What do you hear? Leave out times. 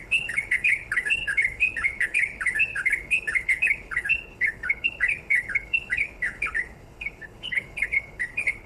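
A caged songbird singing long runs of rapid, chattering notes, broken by short pauses.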